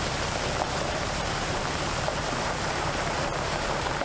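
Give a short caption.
Steady rush of water pouring from a water truck's rear spray bar onto gravel, over the low run of the truck's International DT466 inline-six diesel engine.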